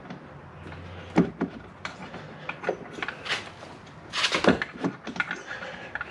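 Irregular knocks and clicks of bolts and ladder-bracket hardware being worked by hand into the plastic stern of a Sea-Doo jet ski, the loudest cluster about four and a half seconds in.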